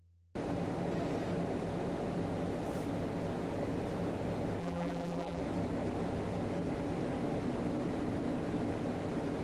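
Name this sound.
train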